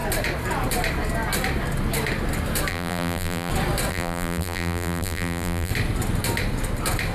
Guangzhou St., Taipei City - Vendors car
Taipei City, Taiwan